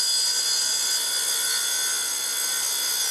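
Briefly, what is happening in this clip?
Clarkson Mk1 tool and cutter grinder's wheel grinding the steel selector dogs of a gearbox.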